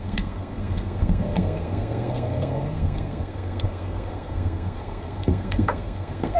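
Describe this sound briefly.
Scattered light clicks and taps.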